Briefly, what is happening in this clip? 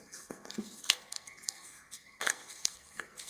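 Origami paper rustling and crinkling in short soft bursts as hands flatten and crease its folded flaps against a tabletop.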